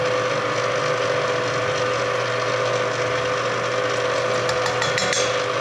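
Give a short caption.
Electric stand mixer running steadily, beating eggs and butter in its stainless steel bowl, with an even motor whine.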